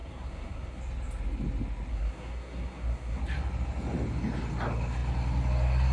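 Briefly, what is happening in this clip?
Diesel engines of heavy tractor-trailer trucks idling with a steady low rumble.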